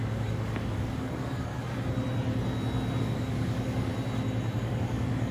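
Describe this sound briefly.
Steady low hum under an even wash of background noise, with a fainter steady higher tone above it.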